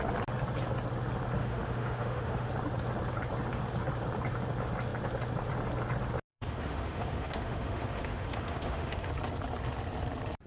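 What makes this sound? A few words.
boiling stew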